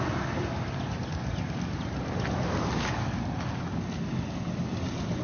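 Steady rushing outdoor noise of wind on the microphone mixed with traffic on the road beside it.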